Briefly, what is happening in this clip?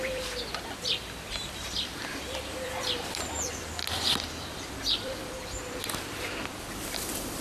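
Garden birds chirping.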